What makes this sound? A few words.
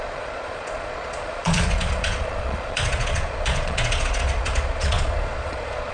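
keyboard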